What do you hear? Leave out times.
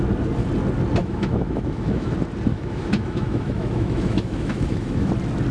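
Steady low rumble of a fishing boat under way, its engine running, with wind buffeting the microphone. A scattering of short sharp clicks and knocks runs through it.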